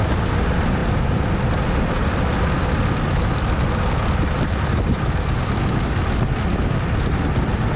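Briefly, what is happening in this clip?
Go-kart engine and rushing road and wind noise heard from an onboard camera, loud and steady, as the kart slows off the track into the pit lane.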